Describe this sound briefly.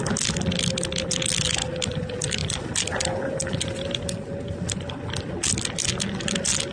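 NIU KQi2 electric scooter ridden over a bumpy dirt track. Its frame and fittings rattle and click irregularly over the ruts, over a faint steady whine from the electric motor.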